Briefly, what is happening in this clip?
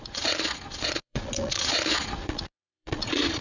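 Close-up crunching and chewing as crackling pork belly.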